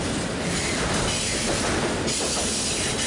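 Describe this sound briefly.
Freight train of autorack cars rolling past: a steady, loud rumble of steel wheels on the rails.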